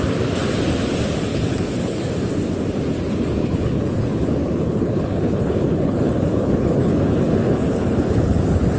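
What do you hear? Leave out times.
Ocean surf breaking and washing up the beach, mixed with wind buffeting the microphone in a steady low roar.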